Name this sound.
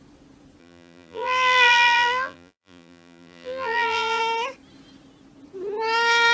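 cat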